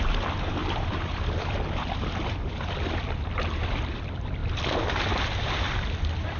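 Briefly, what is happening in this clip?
Legs splashing through shallow, ice-cold seawater as a person wades in, with wind rumbling on the microphone.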